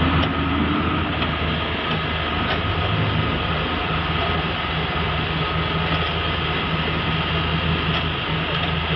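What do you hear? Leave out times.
Kubota mini excavator's diesel engine running steadily under load as the bucket spreads crushed coral rock, with a steady high whine over the engine.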